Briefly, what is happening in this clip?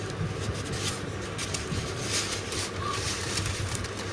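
Thermocol (expanded polystyrene) foam wing sections rubbing and crackling in irregular scratchy bursts as one is pushed onto popsicle-stick joiners in the other. A faint steady low hum runs underneath.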